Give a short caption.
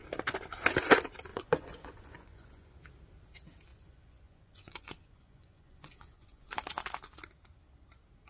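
A blind-box toy's packaging being torn open and handled: cardboard and plastic wrappers tearing and crinkling in bursts.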